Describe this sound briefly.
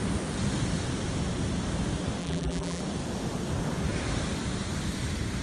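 Heavy ocean surf breaking and washing up a sandy beach: a continuous deep rumble of crashing waves that swells and eases with the sets. Wind buffets the microphone.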